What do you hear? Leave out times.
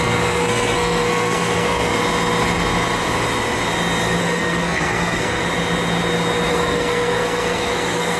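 KUHN vertical twin-auger feed mixer running, its augers turning and breaking up bales of straw in the tub: a steady machine drone with a few fixed whining tones.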